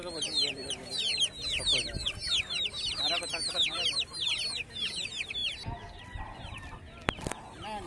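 A crowd of Aseel chicks peeping: rapid, high-pitched, downward-sliding peeps, many at once. They drop away about five and a half seconds in, leaving fainter bird calls and a single sharp click.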